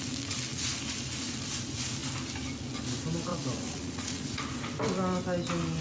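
Rice and raw egg sizzling on a hot steel teppanyaki griddle as metal spatulas stir and chop through it, with many sharp clicks of the blades on the steel. A short pitched sound about four and a half seconds in.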